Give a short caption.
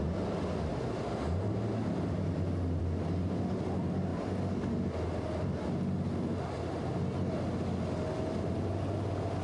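Outboard engines on center-console boats running through rough inlet chop over the wash of water and wind.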